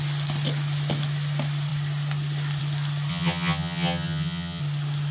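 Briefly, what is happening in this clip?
Chopped onions frying in hot oil in a nonstick kadai.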